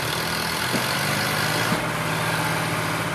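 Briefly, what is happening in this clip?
Diesel engines of tractors and a crawler excavator running steadily.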